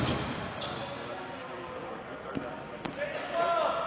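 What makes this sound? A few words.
ball bounce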